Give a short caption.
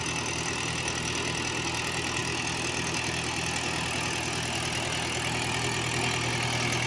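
Mahindra 415 DI XP Plus tractor's four-cylinder diesel engine idling steadily.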